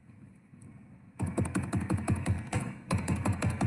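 Computer keyboard typing in two quick runs of keystrokes, each ending with a sharper keystroke: a password typed at a prompt and then retyped.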